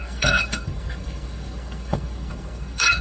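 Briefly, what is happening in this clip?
A wooden spoon stirring and scraping a chopped mixture in a glass bowl, with many quick clicks and knocks against the glass.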